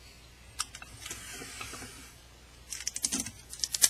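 Clear sticky tape pulled off the roll of a desk tape dispenser and torn off: a drawn-out peeling hiss about a second in, then a quick run of crackles and snaps near the end.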